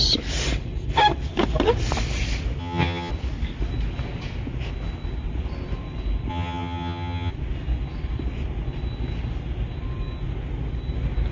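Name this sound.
blister packaging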